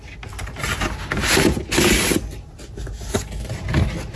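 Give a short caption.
Soft paper rustling and sliding in short bursts with pauses, as a vinyl record is drawn by hand out of its paper inner sleeve.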